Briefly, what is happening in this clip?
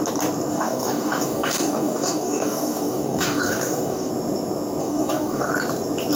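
A child chewing, with faint, irregular small crunches and mouth clicks; a steady low hum runs underneath.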